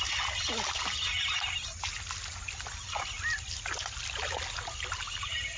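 Birds calling in short chirps throughout. About three and a half seconds in there is a splash as a small hooked fish is jerked up out of shallow marsh water on a fishing rod.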